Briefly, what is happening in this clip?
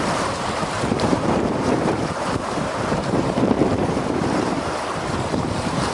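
Wind buffeting the microphone over choppy water, with water rushing and splashing in uneven surges.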